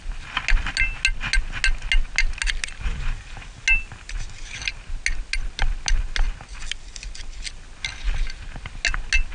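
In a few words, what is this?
metal tapping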